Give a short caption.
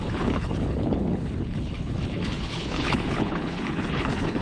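Wind rumbling heavily on the microphone of an electric ATV on the move, a steady dense rumble.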